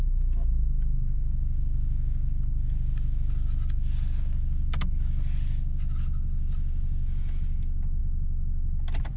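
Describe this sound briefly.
BMW E46 320i inline-six with a loud aftermarket exhaust, its revs falling to a steady, deep idle.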